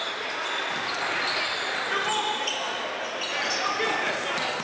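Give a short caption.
Live court sound of a basketball game in a large, echoing gym: a ball bouncing on the hardwood floor amid players' and spectators' voices, with short high squeaks throughout.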